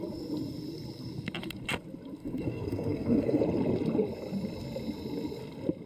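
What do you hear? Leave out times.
A scuba diver's breathing heard underwater through the camera housing: a hiss on each inhale from the regulator.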